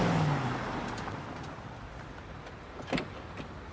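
A car pulling up and slowing to a stop, its engine note dropping in pitch and fading. A single short knock comes about three seconds in.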